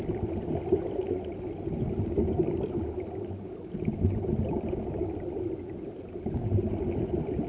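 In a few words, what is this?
air bubbles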